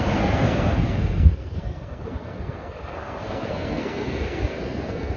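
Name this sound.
ocean waves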